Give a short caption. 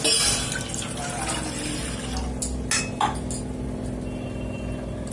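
Water poured from a glass into a stainless steel pot, splashing against the metal.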